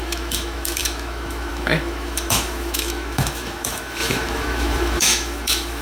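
A few sharp knocks and clicks, the loudest near the end, over a steady low hum.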